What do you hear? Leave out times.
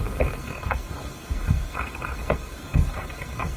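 Adhesive tape runner dabbing small squares of glue onto a cardstock cut-out: a string of short, irregular clicks and taps.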